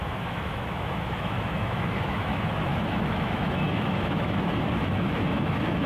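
Y class diesel-electric locomotive with an EMD 567C engine approaching with its train, the engine's low, steady rumble growing gradually louder as it nears.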